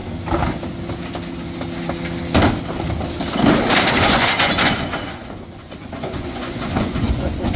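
Terberg bin lift on a Dennis Elite 6 refuse lorry raising two wheelie bins and tipping them into the rear hopper, over the lorry's steadily running engine. There is a sharp knock a little under two and a half seconds in, then about a second of clattering as glass, tins and plastic containers tumble out of the bins.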